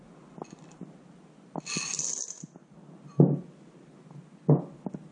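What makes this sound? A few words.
kitchen bowls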